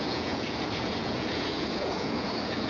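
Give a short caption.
Small motorboat running underway: a steady rumble of engine and water rushing along the hull, unbroken throughout.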